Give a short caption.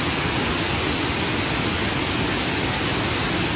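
Muddy floodwater rushing and churning through a rocky stream in flash flood, the river in spate: a loud, steady rush of water.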